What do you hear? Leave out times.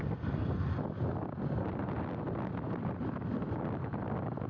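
Steady rumble of wind buffeting the microphone, mixed with the running noise of a moving motor tricycle (motorcycle with sidecar) at road speed.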